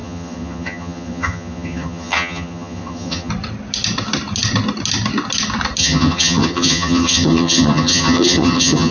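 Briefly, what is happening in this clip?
Miniature PVC model diesel engine being hand-cranked.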